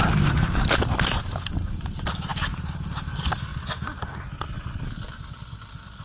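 Vehicle collision: two sharp, loud bangs about a second in and a third a second later, then scattered smaller knocks and clatter while the road noise dies away.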